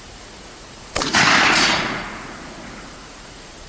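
A single shot from a Smith & Wesson 686 .357 Magnum revolver firing a 180-grain Hornady HP-XTP load: a sharp crack about a second in, followed by a report that fades over about a second and a half.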